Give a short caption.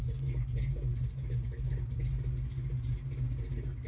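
Chevrolet 454 big-block V8 idling steadily with a lumpy cam, running through long-tube headers and dual Flowmaster exhaust.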